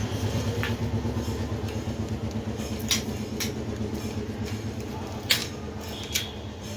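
Screwdriver working inside a marble cutter's motor housing, giving a few short sharp clicks and taps against the casing and field coil, heard over a steady low hum.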